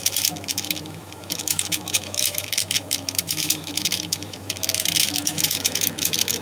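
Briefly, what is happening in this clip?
Plastic cylinder Rubik's puzzle being twisted and slid by hand: quick irregular runs of small plastic clicks as its layers turn and pieces slot into place, with short pauses between runs.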